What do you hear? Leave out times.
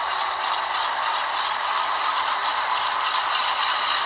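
HO-scale model diesel locomotives running at the head of a coal train, with engine sound and rattling wheels on the track. It grows steadily louder as the locomotives approach.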